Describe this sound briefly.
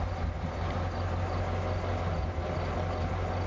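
1939 Ford half-ton pickup's flathead V8 idling steadily, a low even rumble.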